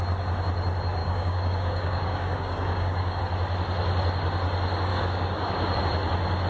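Diesel locomotive of an approaching passenger train rumbling steadily in the distance, a constant low drone that does not change.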